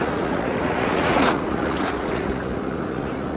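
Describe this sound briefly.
Choppy sea water washing and splashing at the waterline, with wind noise on the microphone.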